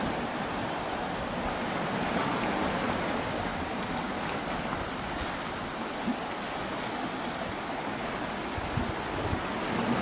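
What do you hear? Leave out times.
Sea waves washing and breaking around rocks at the foot of a rocky shore: a steady surf hiss that swells and eases.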